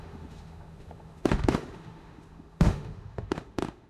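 Aerial fireworks shells bursting: six sharp bangs over a fading rumble. Two come close together about one and a half seconds in, and four more follow in quick succession near the end.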